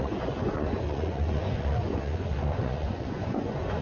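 Wind buffeting a smartphone microphone over the steady running rumble of a heritage double-decker tram moving along its track.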